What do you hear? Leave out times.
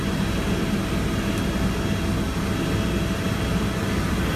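Helicopter cabin noise heard from inside during flight: a steady, loud drone of engine and rotor, with an even, fast low beat from the rotor blades and a thin steady whine over it.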